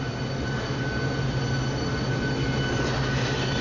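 Steady low mechanical hum with a faint high whine over it, growing slightly louder over the few seconds.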